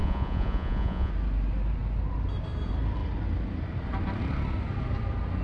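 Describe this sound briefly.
Street traffic at a busy intersection: the steady low rumble of auto-rickshaw and car engines.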